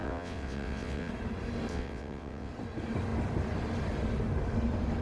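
Freight train's coal hopper cars rolling past on the rails: a steady low rumble of wheels on track, with a few sharp clicks in the first second or so and a faint steady hum, growing a little louder about three seconds in.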